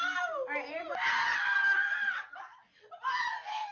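Children and teenagers screaming and laughing at the shock of ice-cold bath water, with one long high-pitched scream about a second in and a shorter cry near the end.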